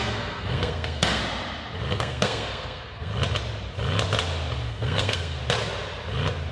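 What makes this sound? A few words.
car exhaust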